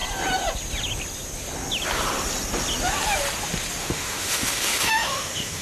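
Savanna ambience: scattered short bird chirps over a steady, high-pitched insect drone, with a couple of brief rustles.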